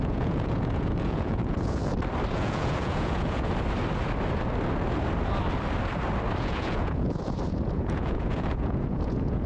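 Strong wind buffeting the camera's microphone: a loud, continuous rumble and rush of gusting wind.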